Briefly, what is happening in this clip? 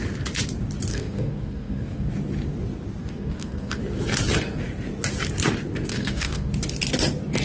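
Thin clear plastic brush sleeves crinkling and crackling as they are handled in rubber-gloved fingers, in irregular bursts.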